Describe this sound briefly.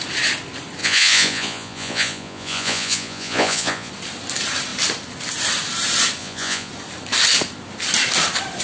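Footsteps of sandals on a hard floor.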